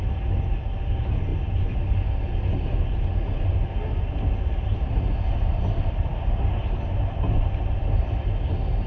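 Passenger train running along the rails, heard from inside the carriage: a steady low rumble of the wheels and coach.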